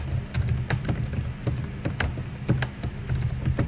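Computer keyboard being typed on, keystrokes clicking in quick irregular runs as a password is entered and then entered again in the confirmation field. A low steady hum runs underneath.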